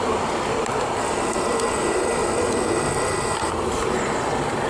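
Steady outdoor background rumble, with two sharp clicks, about half a second in and near three and a half seconds in.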